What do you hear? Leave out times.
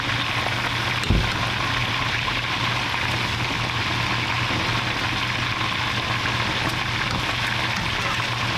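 Coated chicken pieces deep-frying in a pot of oil kept at medium heat: a loud, steady sizzle, with a few light taps here and there.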